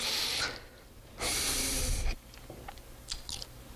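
A man breathing in and out twice close to a headset microphone, each breath a soft hiss lasting under a second, then a few small mouth clicks near the end.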